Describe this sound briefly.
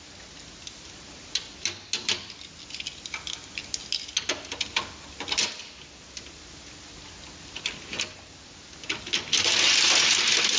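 Die-cast toy cars clicking and clattering on a plastic parking-garage playset.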